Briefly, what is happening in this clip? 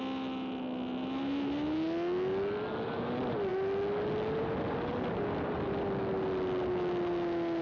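Honda CBR600RR inline-four sport-bike engine held at steady high revs.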